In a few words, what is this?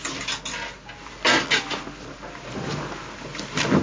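clothing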